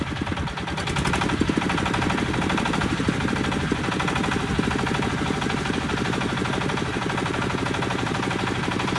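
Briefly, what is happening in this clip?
Small single-cylinder diesel engine of a tracked crawler dumper running under way, with a rapid, even chugging that stays steady throughout.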